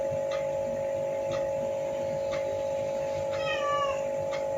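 A cat gives one short, faint meow, falling in pitch, about three and a half seconds in, over a steady low hum and soft ticking about once a second.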